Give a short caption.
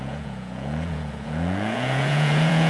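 Peugeot 307 2.0 HDi four-cylinder turbodiesel running through a 3-inch RC Racing exhaust with the catalytic converter removed.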